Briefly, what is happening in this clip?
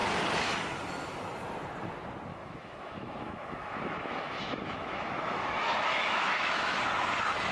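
TGV high-speed trains passing at speed with a rushing sound of air and wheels on rail.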